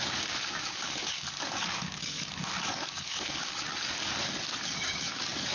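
Dozens of Thomas & Friends toy trains pouring out of a bag onto a heap: a dense, continuous clatter of the engines and cars knocking and tumbling against one another.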